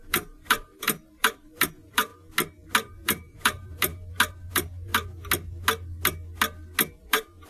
Old Clock Pendulum
This is the sound of an old clock and it's pendulum swinging back and forth. Recorded with a Sound Devices MixPre 3ll in stereo with a pair of Audio Technica AT943 microphones.